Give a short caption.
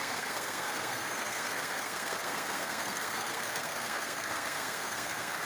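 Steady heavy rain falling on a corrugated metal roof overhead and on the surrounding trees and mud, with runoff spilling from the roof edge.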